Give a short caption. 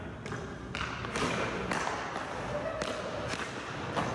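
Hockey sticks striking pucks and pucks knocking off pads and boards on an ice rink, heard as a string of about ten sharp knocks and thuds spread through, over the scrape of skate blades on the ice.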